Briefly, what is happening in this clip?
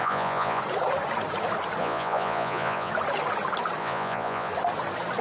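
Steady trickling, bubbling water like a small stream, full of small quick splashes.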